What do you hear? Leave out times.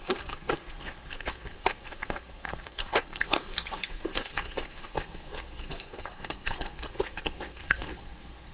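Close-miked mouth sounds of a person chewing a mouthful of rice with braised kimchi and enoki mushrooms: many small, irregular clicks.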